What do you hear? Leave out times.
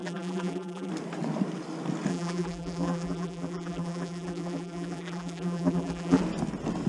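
Mountain bike rolling along a gravel trail with wind buffeting the microphone.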